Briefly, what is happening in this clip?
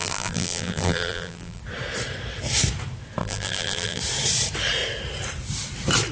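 Graphite pencil scratching on paper in short, quick strokes.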